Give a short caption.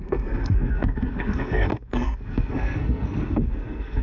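Rough sea water surging and splashing around a kayak in a narrow rocky channel, with wind on the microphone.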